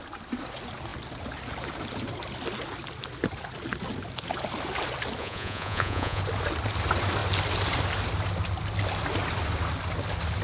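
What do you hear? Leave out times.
Wind blowing across the microphone, with small lake waves lapping against the shore rocks.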